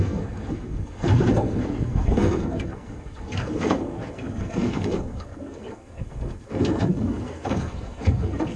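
Wind buffeting the microphone in an open aluminium boat, coming in irregular gusts.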